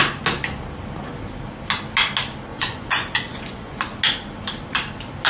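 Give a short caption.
Metal spoon clinking and scraping against a ceramic bowl while stirring guacamole.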